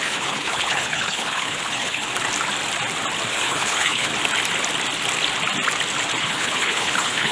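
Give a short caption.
Shallow brook rippling over mossy rocks: a steady rush of running water.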